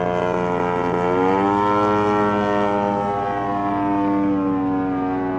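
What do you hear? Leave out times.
DLE 55 single-cylinder two-stroke gasoline engine of a large-scale radio-controlled Tiger Moth biplane, droning in flight.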